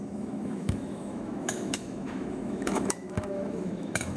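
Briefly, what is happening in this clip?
Irregular sharp clicks and knocks of a hard plastic camera being picked up, handled and set down on a hard tabletop right next to the microphone, over a steady low hum.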